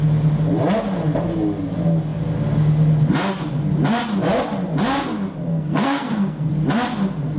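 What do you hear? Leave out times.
Ferrari V12 track car engine idling between throttle blips.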